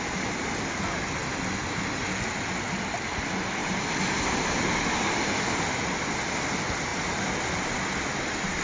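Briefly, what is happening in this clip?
Small sea waves breaking and washing over a shallow, rocky shore.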